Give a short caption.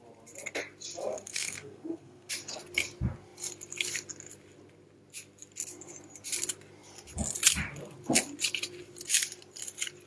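A plastic opening pick scraping and prying along the edge of a Samsung Galaxy S9 Plus's cracked glass back cover, working it off the frame. It makes irregular scratchy crackles and sharp ticks from the glued, shattered glass.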